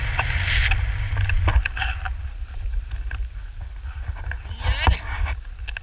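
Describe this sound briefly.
Skis hissing through powder snow in turns, over a low wind rumble on the microphone.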